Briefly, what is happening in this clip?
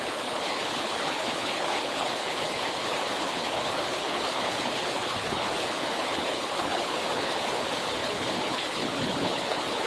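Heavy rain pouring steadily onto a waterlogged yard and street, an even hiss that doesn't let up.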